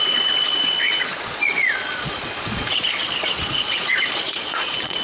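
Forest ambience: birds calling with short falling whistles over a steady high-pitched insect whine that stops and starts again, and one sharp click about four and a half seconds in.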